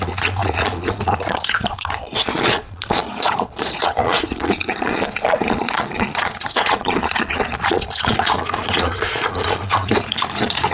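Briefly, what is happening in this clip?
Close-miked chewing and slurping of black bean sauce noodles and rice: a steady stream of wet smacking clicks and mouth noises.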